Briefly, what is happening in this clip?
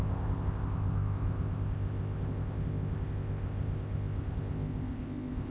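City road traffic: a steady low rumble of passing cars and other vehicles.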